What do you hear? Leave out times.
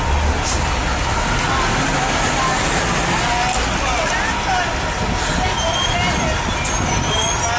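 City street traffic noise.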